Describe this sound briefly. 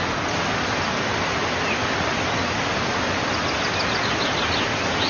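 River water rushing steadily, with a few faint high chirps over it.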